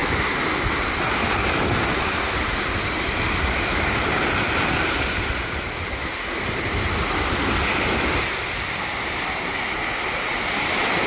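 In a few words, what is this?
waves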